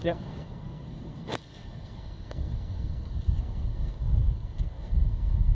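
A golf iron striking the ball off the tee: a single sharp crack about one and a half seconds in. After it comes a low rumble of wind on the microphone.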